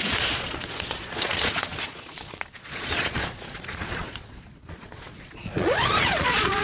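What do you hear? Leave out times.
Rustling and crinkling of a nylon down sleeping bag and plastic groundsheet being handled close up.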